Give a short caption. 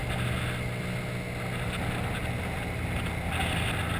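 Scooter's small engine running while riding, with wind rushing over the bike-mounted microphone.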